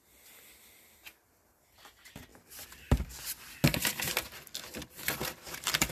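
Cardboard toilet box being handled at close range: scraping, rubbing and rustling with knocks, including two sharp thumps about two and a half and three and a half seconds in, after a quiet start.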